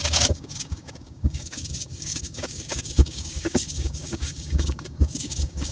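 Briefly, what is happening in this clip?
Hand-sanding wood with sandpaper.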